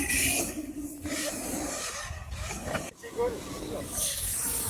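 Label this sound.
voices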